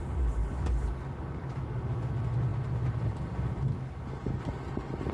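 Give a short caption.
Low rumble inside a car cabin.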